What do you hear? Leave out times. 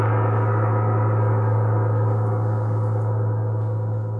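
A single gong stroke ringing out.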